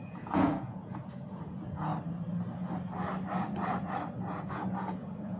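Cleaver chopping bell peppers on a cutting board: one sharp knock about half a second in, then a run of about ten lighter chops, two to three a second, from about two seconds in to five.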